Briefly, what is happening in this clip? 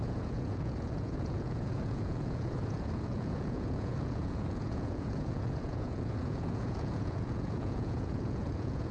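Light aircraft's propeller engine droning steadily in flight, mixed with rushing airflow, during a gentle descent toward landing.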